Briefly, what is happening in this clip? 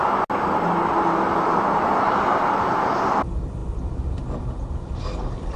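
Steady traffic and engine noise heard from inside a car.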